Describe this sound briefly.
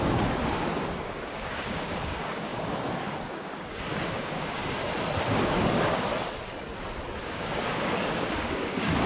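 Small waves washing onto a sandy beach.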